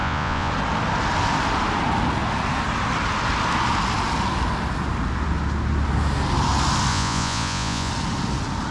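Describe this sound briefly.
Road traffic.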